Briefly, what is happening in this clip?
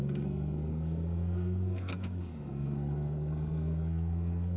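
Car engine and road hum heard from inside the cabin while driving.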